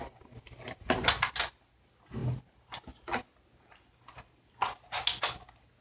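Plastic clicks and clacks from a toy dart-blaster shotgun being worked by hand, in short clusters about one, two and a half and five seconds in.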